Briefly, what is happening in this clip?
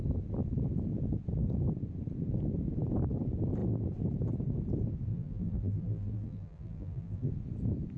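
Wind buffeting the microphone: a loud, gusting low rumble that rises and falls throughout.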